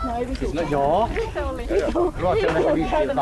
Nallikarin majakka, Oulu, Finland - Ambiance near the lighthouse of Nallikari on a warm summer day
People hanging around, cycling and skating around the lighthouse of Nallikari on the first proper summer weekend of 2020. Zoom H5 with default X/Y module.
24 May, ~17:00